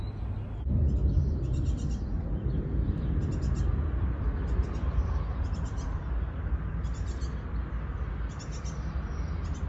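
Small birds chirping: short clusters of high notes repeated every second or so, over a steady low background rumble.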